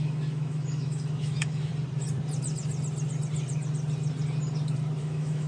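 A steady low hum, with a bird's rapid run of high chirps about two seconds in.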